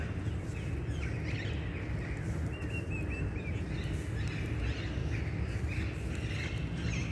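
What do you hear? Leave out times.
Small birds chirping and calling on and off over a steady low rumble.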